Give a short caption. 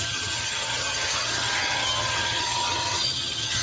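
Table saw running and ripping through a plywood sheet: a steady motor whine with the hiss of the blade in the wood.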